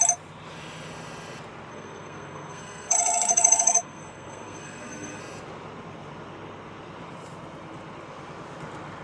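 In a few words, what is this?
phone ringtone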